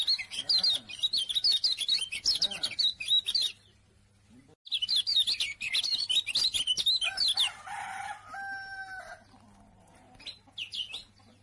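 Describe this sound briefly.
Male kecial kuning (lemon-bellied white-eye) singing.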